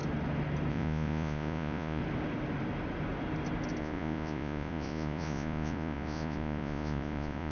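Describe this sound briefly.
A car driving along a road: engine and tyre noise as a steady hum, with the engine's pitch shifting up and down a little now and then.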